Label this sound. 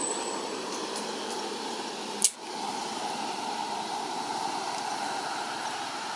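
background noise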